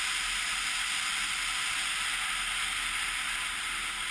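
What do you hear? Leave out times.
Arctic Cat Crossfire 1000 snowmobile riding along a trail: its two-stroke twin engine runs on, pitch drifting up and down with the throttle, under a steady rush of wind on the helmet camera.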